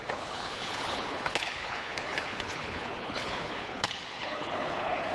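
Hockey game play: a steady scraping hiss with about half a dozen sharp clacks of sticks and puck, the loudest about two-thirds of the way in.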